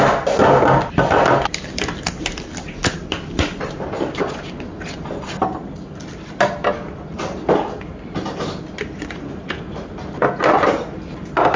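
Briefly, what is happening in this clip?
Plastic food-storage containers and their lids being handled: irregular clicks, taps and knocks.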